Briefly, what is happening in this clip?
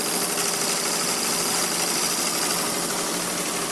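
Komatsu 6D95L-1 six-cylinder diesel engine of an Atlas Copco 70 kVA silent generator set, running at a steady speed with its canopy doors open.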